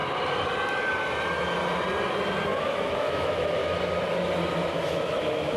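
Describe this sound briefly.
Large 1:8 scale RC model tractor, a John Deere 8530, driving while it pulls a loaded dump trailer. It makes a steady mechanical hum and whine, with a few tones that drift slightly in pitch as it moves, over a constant background din.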